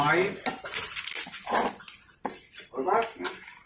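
A plastic spatula stirring in a metal pot, knocking against it with a few sharp clacks about a second in. Several short vocal sounds come and go over the stirring, the loudest right at the start.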